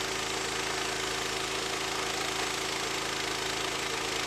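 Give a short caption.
Woodland Mills HM126 portable bandsaw mill running at a steady pitch, its engine driving the band blade through a log as the head is pushed along the cut.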